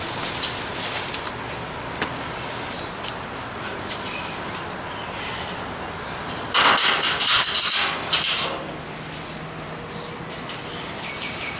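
Close-up scuffling and handling noise from a blue-and-gold macaw grappling with a hand and mouthing at the camera: wings flapping near the start, then a loud burst of rapid scrapes and clicks lasting about two seconds, about six and a half seconds in.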